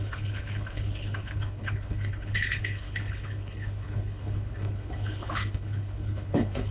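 A metal utensil clinks against a small ceramic bowl as the last of the beaten eggs is scraped into the frying pan, with a few sharp clicks and a louder knock about six and a half seconds in. A steady low hum runs underneath.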